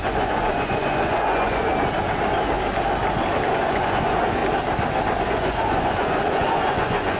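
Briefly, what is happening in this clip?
Stadium crowd noise, a steady roar of many voices with small swells, on an old television match recording with a faint low hum beneath it.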